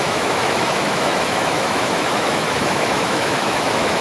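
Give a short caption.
Water rushing steadily over rocks: first a small waterfall pouring into a pool.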